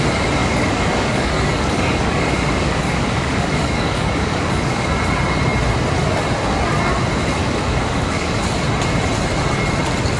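Steady traffic and vehicle noise at an airport kerbside under a concrete overpass, with a faint steady high whine.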